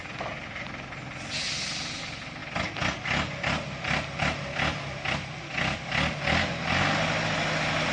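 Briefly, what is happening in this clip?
Light truck's engine revving in a quick string of surges.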